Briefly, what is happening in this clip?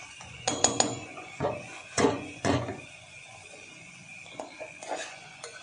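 A metal knife stirring and scraping kuchla (nux vomica) seed slices frying in ghee in an aluminium saucepan.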